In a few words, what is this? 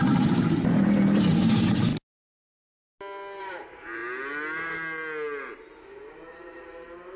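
crocodile; cow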